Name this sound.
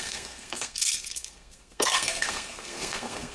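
plastic wrap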